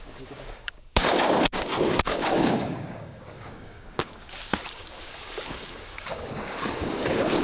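Shotgun blasts: three in quick succession starting about a second in, then one more about four seconds in.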